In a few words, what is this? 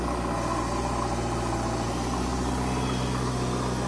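backhoe loader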